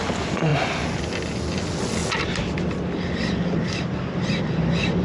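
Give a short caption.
A spinning rod cast: a sharp click, a brief swish of the line going out, another click.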